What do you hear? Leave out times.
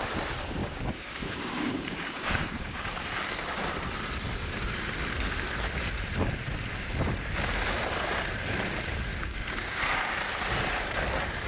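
Wind rushing over the microphone of a chest-mounted action camera while skiing downhill, mixed with the hiss and scrape of skis on snow.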